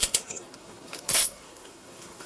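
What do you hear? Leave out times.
Metal hand tools clinking.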